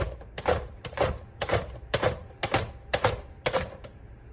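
Cucumber being sliced on a plastic mandoline slicer: a sharp chop each time it is pushed across the blade, in an even rhythm of about two strokes a second.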